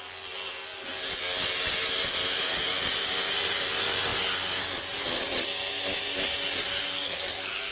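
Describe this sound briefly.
Electric chipping gun with a chisel bit breaking deteriorated stone out of a stone block between saw-cut relief cuts.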